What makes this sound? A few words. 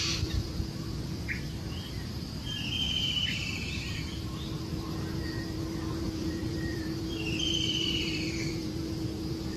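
animal call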